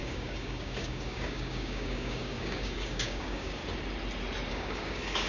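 Steady low rumble of a GO Transit double-decker commuter train standing at the platform, with a few sharp clicks and knocks.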